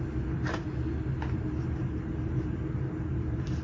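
A few light clicks of plastic phone-stand parts being handled and fitted together, over a steady low background hum.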